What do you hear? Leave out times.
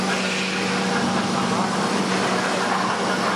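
5-axis CNC router spindle running with a long thin bit as it carves white foam: a steady hum over a continuous hiss.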